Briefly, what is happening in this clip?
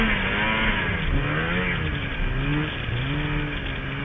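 Snowmobile engine running under the rider.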